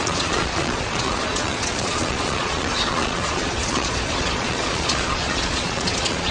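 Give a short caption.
Steady rain falling, an even hiss of drops on the roof and yard.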